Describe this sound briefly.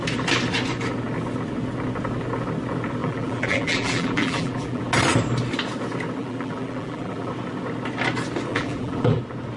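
Scattered clinks and knocks of a utensil and cookware being handled at a pan on the stove.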